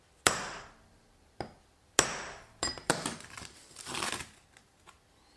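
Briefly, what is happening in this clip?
Steel tools and a steel plate knocking and clattering on a metal workbench.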